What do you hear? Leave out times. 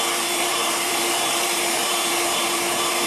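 Electric hand mixer with a whisk attachment running steadily, whisking egg whites for meringue.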